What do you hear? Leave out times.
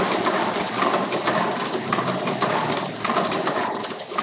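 Hand-cranked 1950s Rotafix 88 stencil duplicator running.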